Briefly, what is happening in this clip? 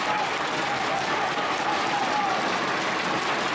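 Tennis spectators applauding steadily after a point, with a few voices calling out from the stands.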